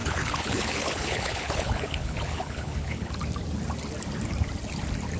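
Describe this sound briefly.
Waterside ambience: water lapping and wind buffeting the microphone.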